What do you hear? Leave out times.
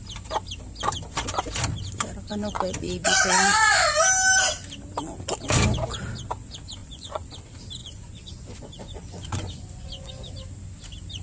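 Chickens clucking.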